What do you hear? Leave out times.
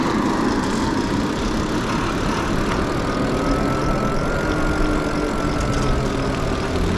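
E-bike riding along a wet road: a steady rush of wind and tyre noise.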